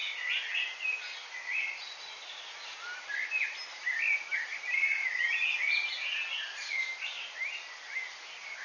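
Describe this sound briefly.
Small birds chirping and twittering in busy, overlapping bursts that come and go, over a faint steady hiss.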